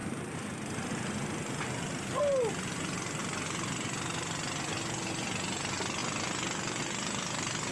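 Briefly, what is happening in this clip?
Boat engine running steadily.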